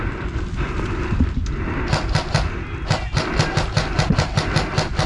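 Airsoft rifle firing a rapid string of sharp clicking shots, a few about two seconds in and then about five a second.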